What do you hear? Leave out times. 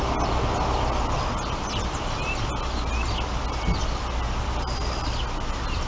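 Steady low outdoor rumble, with a few faint short high bird chirps scattered through it.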